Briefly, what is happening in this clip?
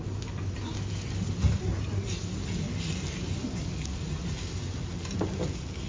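Pieces of beef steak sizzling on a hot steel teppanyaki griddle, with light clicks and scrapes of a steel knife, fork and spatulas against the plate.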